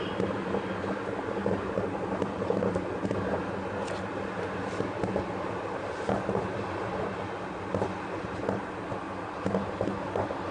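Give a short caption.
Aerial fireworks shells exploding in quick succession: a continuous rumble of overlapping booms, with many sharper bangs standing out throughout.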